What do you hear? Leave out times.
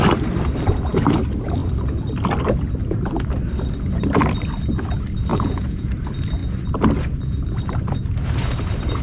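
Small waves lapping and slapping against the hull of a drifting jet ski.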